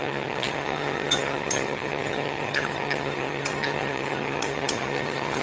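Someone eating from a ceramic bowl tipped up to the mouth with chopsticks: about ten scattered light clicks and taps over a steady background hiss.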